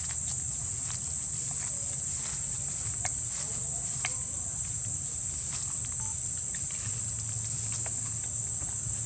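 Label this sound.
insect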